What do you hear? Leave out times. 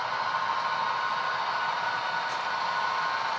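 HO scale model passenger train running along the track, a steady whir of wheels on rail and motor with a faint wavering whine, getting gradually louder as it comes closer.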